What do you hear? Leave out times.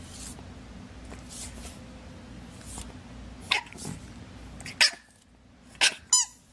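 A pet animal making a few short, sharp sounds over a steady low hum.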